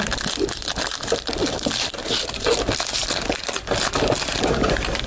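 Foil trading-card packs crinkling as they are handled and torn open, a dense crackling that runs throughout.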